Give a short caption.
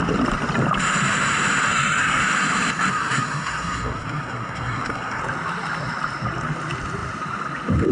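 Scuba diver breathing through a regulator underwater.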